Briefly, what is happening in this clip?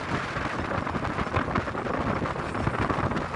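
Small open boat under way on choppy water: the boat's motor running steadily under wind buffeting the microphone and water rushing past the hull.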